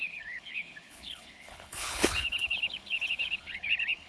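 A songbird singing: a series of quick, repeated looping high notes that grow denser in the second half. A couple of brief rustles come about halfway through.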